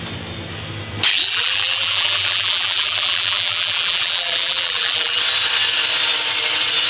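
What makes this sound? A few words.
angle grinder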